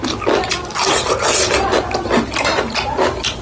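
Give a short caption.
Close-up chewing of grilled pork eaten by hand: many wet mouth clicks and crunching bites.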